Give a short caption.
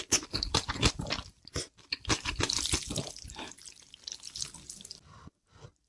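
Close-up wet eating sounds of spicy Korean noodles being slurped and chewed, with many irregular smacking clicks.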